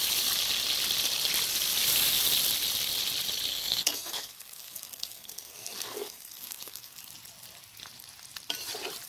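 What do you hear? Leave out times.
Peeled boiled duck eggs frying in hot oil in a steel karahi, with a loud, steady sizzling hiss.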